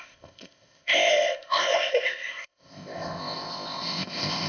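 Three loud cries in quick succession about a second in, then after a brief break a pug snoring steadily.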